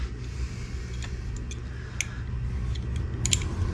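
Light metallic clicks and taps of small parts and hand tools as a nozzle is threaded by hand into an all-metal 3D-printer hot end's heater block and a pair of pliers is picked up. The clicks are scattered, with a small cluster about three seconds in, over a steady low hum.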